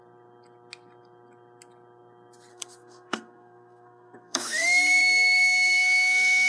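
A few light taps of handling, then about two-thirds of the way in a pancake motor armature spins up on a dynamic balancing rig: a whine that rises quickly and settles into a steady high pitch. This is a test run after a small weight correction, with the armature's bearings freshly oiled.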